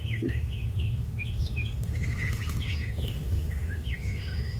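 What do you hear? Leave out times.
A small flock of blackbirds calling faintly, with many short chattering chips and squeaks that overlap, over a steady low rumble and a few sharp clicks.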